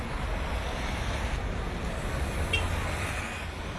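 City street traffic noise: a steady low rumble of passing vehicles with an even hiss over it.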